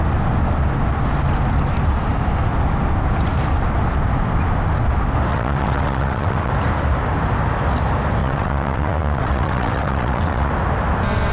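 Shoreline ambience: a steady low rumble with light water gurgling along the shore. Near the end, a small quadcopter drone's propeller whine starts suddenly and holds a steady pitch.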